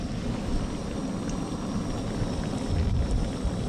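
Hush puppies frying in hot oil in a small pan, a steady sizzle. A brief low rumble comes about two and a half seconds in.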